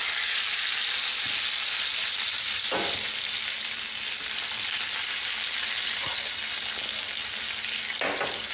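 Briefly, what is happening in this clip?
A foil-wrapped packet frying in hot oil in a pan.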